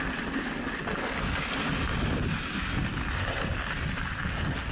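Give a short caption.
Wind buffeting an action camera's microphone while a mountain bike rolls along a dirt trail, with the crunch of tyres on gravel and small rattles from the bike.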